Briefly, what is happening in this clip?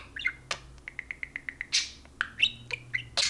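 Budgerigars chirping and chattering: many sharp chirps mixed with quick runs of rapid repeated notes.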